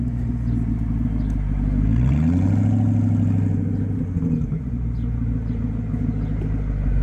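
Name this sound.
car engine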